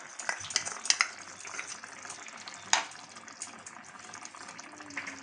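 A metal spoon scrapes and taps garam masala powder out of a plastic bowl into a pan of curry gravy, then stirs it in, with light clicks scattered through and one sharper tap about two and a half seconds in. Under it runs the low hiss of the gravy simmering.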